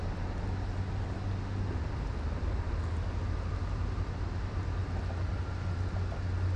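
Steady rush of water from the dam spillway, with a steady low hum underneath.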